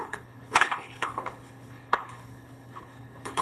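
Irregular sharp clicks and light metal knocks, about ten of them, as a sheet-metal heat shield is handled and fitted against copper pipe and wooden joists to keep the torch flame off the wood.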